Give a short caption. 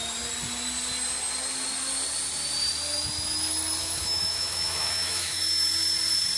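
Align T-Rex 470 electric RC helicopter on its first test hover after a rebuild.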